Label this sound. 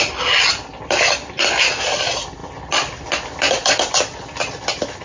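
spoon and pot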